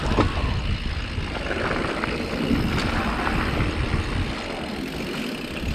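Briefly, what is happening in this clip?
Mountain bike riding fast down a dirt and gravel trail: tyres rolling and crunching over loose ground, with scattered sharp clicks and rattles from the bike and heavy wind rumble on the microphone.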